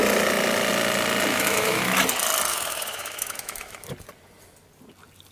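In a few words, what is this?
electric fillet knife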